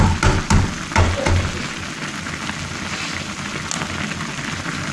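An egg tapped several times against the rim of a metal skillet, about four quick taps a second for the first second and a half, then one sharp crack near four seconds as the shell is pulled open. Under it the noodle soup sizzles and bubbles steadily in the pan on the heat.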